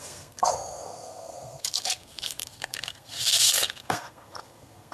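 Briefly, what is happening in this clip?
Crinkling of a straw and plastic drink cup.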